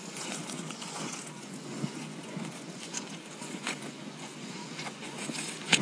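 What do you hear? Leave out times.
Rubber-gloved hands handling a mud-covered clump of metal scrap stuck to a fishing magnet, with scattered sharp clicks and knocks.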